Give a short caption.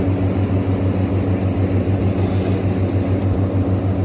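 Steady low machine hum, like a motor running, unchanged throughout.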